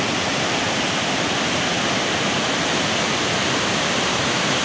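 Steady, even rush of a mountain stream in flash flood.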